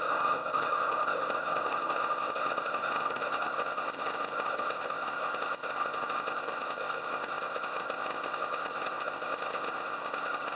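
Steady whirring hiss with a few faint fixed tones and no distinct events or bird calls: the camera and stabilised telephoto lens's own running noise, picked up by the on-camera microphone.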